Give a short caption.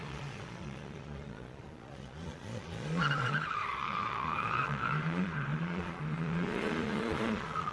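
A drift car's engine revving hard up and down while its tyres squeal through long slides. This comes in two runs.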